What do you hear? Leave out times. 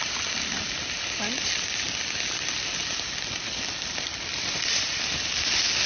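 Meat and vegetable skewers sizzling on a wire grill over a campfire.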